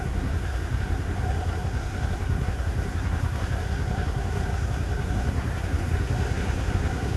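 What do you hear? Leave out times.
Motorcycle engine idling steadily close by, an even, unchanging low running sound.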